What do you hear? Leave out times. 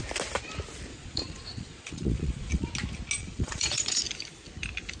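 A few sharp clinks and knocks, like utensils or dishes being handled, over low rumbling noise.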